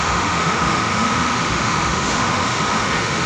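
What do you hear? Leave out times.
Steady background hum with a few constant whining tones.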